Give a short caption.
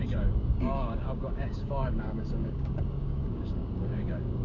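Bentley W12 engine pulling hard under full throttle, heard from inside the cabin.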